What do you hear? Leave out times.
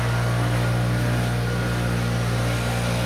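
Stihl BR 700 backpack leaf blower's two-stroke engine running steadily while blowing leaves.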